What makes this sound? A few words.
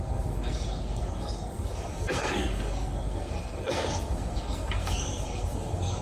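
outdoor ambience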